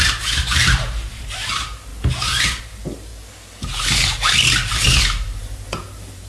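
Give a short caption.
Hands handling cardboard trading-card boxes. After a few light taps come long stretches of rapid rubbing and scraping strokes of cardboard.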